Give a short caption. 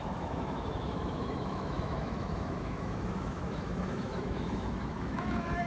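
Steady outdoor city ambience.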